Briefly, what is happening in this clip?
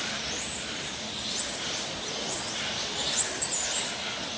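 Electric 1/10-scale front-wheel-drive RC touring cars, Serpent X20 FWD among them, racing past: repeated high motor whines rising and falling in pitch as the cars accelerate and brake through the corners, over a steady hiss.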